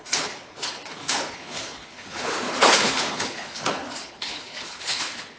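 A large cardboard shipping box being handled and opened: a few sharp knocks and scrapes, with a longer scraping noise about two and a half seconds in.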